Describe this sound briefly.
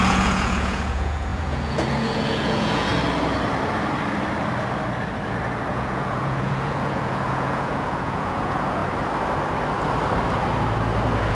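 A motor vehicle running.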